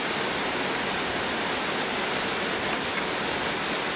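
Steady, even rushing noise on the flight deck of an Airbus A320-200 as it taxis with its engines at idle.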